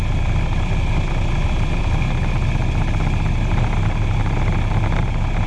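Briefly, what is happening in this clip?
Motorcycle engine running at a steady cruise with heavy wind and road noise. The low engine hum shifts slightly in pitch a few times.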